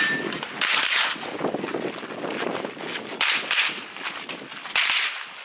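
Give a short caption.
Sig MPX pistol-caliber carbine with a muzzle compensator fired in quick pairs and single shots.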